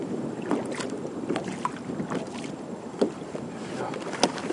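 Water lapping and sloshing against a fishing kayak's hull, with scattered small knocks and clicks.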